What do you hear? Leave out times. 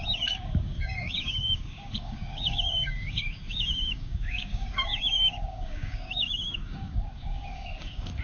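Many birds chirping and calling together.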